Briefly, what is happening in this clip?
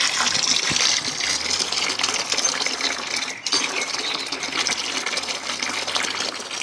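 Garden hose spray nozzle running.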